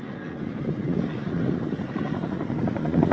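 Firefighting helicopter with a water bucket slung beneath it, flying toward the listener. Its rotor chop grows steadily louder as it comes closer.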